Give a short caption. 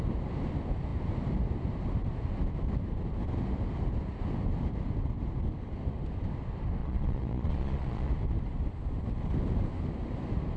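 Wind buffeting a helmet-mounted camera's microphone while riding a road bike at race speed: a loud, steady low rush of noise.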